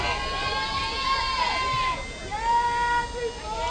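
Several voices calling together in long, drawn-out chanted tones that overlap, a group cheer at a softball game.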